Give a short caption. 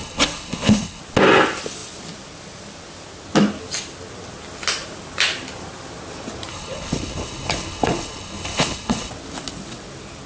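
Scattered knocks and taps of Ikea Billy bookcase panels being handled and pushed together at a cam-lock joint.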